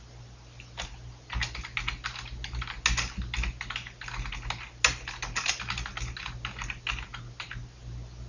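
Typing on a computer keyboard: a quick run of keystroke clicks that starts about a second in and stops about a second before the end, with a few harder strokes among them. A steady low hum lies underneath.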